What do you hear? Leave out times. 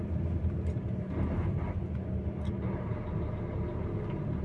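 Engine of the vehicle carrying the camera running steadily on the road, a low hum heard from inside the cab, with a few light rattles.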